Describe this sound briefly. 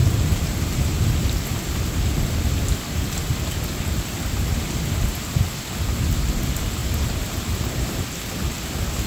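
Thunder rumbling in long, low rolls over steady rain.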